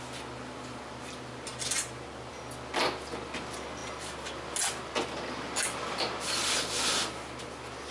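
Scattered clicks, knocks and rubbing of a GM car alternator's metal case being handled and worked apart by hand, its case screws already out. A faint steady low hum runs underneath.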